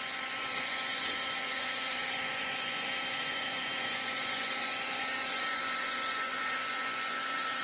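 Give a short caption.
Electric heat gun running steadily.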